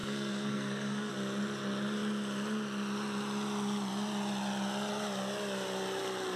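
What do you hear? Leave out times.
Pro Stock Diesel Dodge pickup's turbocharged diesel engine at full throttle under heavy load, pulling the sled down the track.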